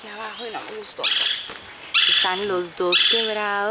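Animal cries: a few soft calls, then three loud, high cries whose pitch slides downward, about a second apart.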